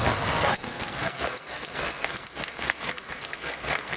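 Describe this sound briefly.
A kendo strike with a sudden hit and a drawn-out kiai shout.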